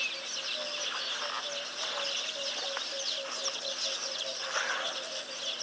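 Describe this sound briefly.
Savanna ambience: a chorus of wild bird calls and chirps, with a short three-note call repeating several times, over a steady pulsing trill.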